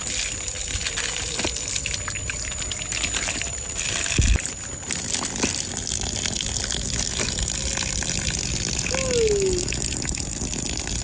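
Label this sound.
water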